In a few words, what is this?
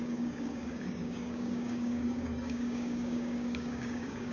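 sewing machine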